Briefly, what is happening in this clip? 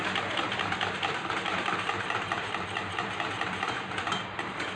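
Wire whisk beating a thickening sauce in a stainless-steel saucepan: a fast, steady rattle of rapid, even strokes of wire against the pan.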